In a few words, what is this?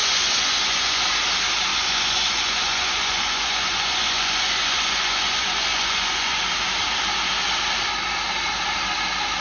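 steam locomotive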